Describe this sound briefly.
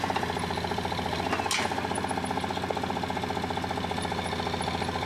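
Caterpillar E140 hydraulic excavator's diesel engine running steadily, pulling harder several times as the boom and bucket dig into the soil. A few sharp knocks stand out over it.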